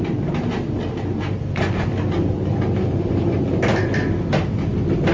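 A few short scrapes and taps of a hand working on watercolour paper clipped to a painting board, spaced a second or two apart, over a low steady hum.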